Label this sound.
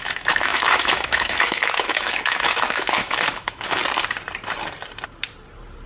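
hand mixer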